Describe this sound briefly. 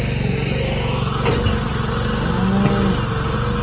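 An engine running at a steady idle.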